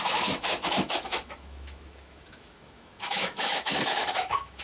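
Corded electric drill working into plywood, boring or driving screws to fix a back plate, with the scraping, rasping sound of the bit or screw in the wood. It comes in two bouts of short pulses, one at the start and one from about three seconds in.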